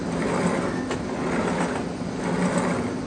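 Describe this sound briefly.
Small electric motors and gearing of a scale motion platform and two model crane arms running continuously, a mechanical whir that swells and fades in an even, repeating rhythm over a steady hum.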